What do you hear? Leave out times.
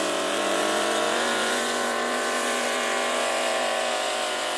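Pickup truck's engine at a truck pull, revved in bursts with two brief drops while hooked to the sled.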